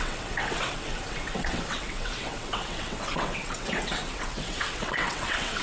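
Puppy sucking and lapping at a baby bottle's nipple: faint, irregular wet smacking clicks.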